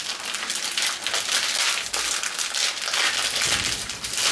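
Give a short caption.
A white plastic mailer pouch crinkling as it is pulled and torn open by hand: continuous crackling, with a few sharper snaps of the plastic.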